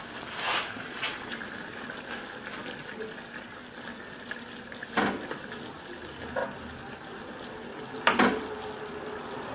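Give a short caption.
Chopped onions frying in oil in a pan, a steady sizzle, as minced meat is added. A few sharp knocks stand out against the sizzle.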